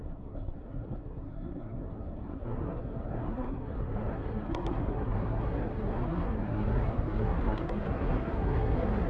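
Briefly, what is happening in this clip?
Wind rushing over the microphone of a handlebar-mounted action camera on a fast bicycle descent, with tyre rumble on the road.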